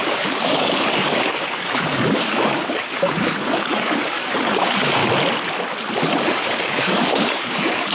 Sound of the surf, Russia, The White Sea. - Sound of the surf.
Cape Vazhennavolok. Sound of the surf.
Мыс Важеннаволок. Шум прибоя.